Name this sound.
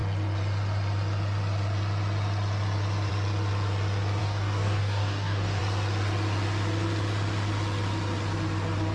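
forage harvester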